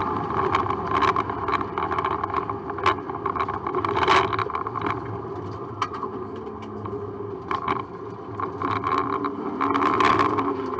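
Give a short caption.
Subaru Impreza rally car's flat-four engine heard from inside the cabin, its pitch rising and falling as the car accelerates and lifts off for corners, with occasional sharp knocks.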